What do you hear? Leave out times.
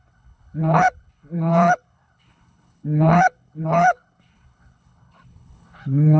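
A hand-blown Canada goose call sounding a run of short honks, each breaking from low to high, mostly in pairs, to call in a flock of geese.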